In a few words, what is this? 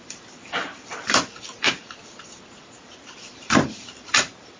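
click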